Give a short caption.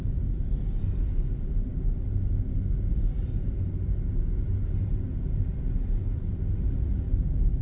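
Car driving on a city street.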